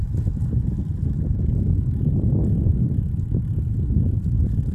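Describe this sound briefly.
Wind buffeting the microphone: a loud, uneven low rumble that swells and dips throughout.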